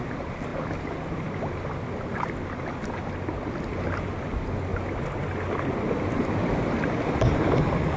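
Water lapping and dripping around a kayak's hull as it floats, with scattered small splashes and a single sharp knock near the end.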